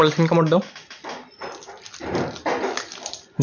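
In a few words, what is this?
plastic wrapper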